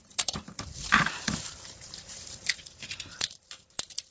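Kitchen scissors snipping through cooked swimming-crab leg shells: a series of sharp, irregular clicks and cracks.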